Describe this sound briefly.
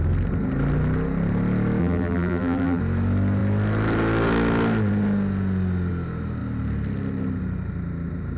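KTM 1290 Super Duke R's V-twin engine heard from on the bike, the revs rising and falling as the rider accelerates and backs off through the bends.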